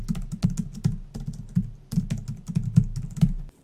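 Fast typing on a computer keyboard: a quick, uneven run of key clicks that stops shortly before the end.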